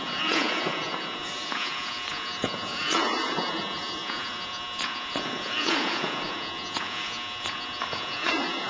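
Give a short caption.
Tennis balls being struck by a racquet and bouncing on an indoor hard court: a series of sharp, irregular pops that echo in a large hall, over a steady electrical hum.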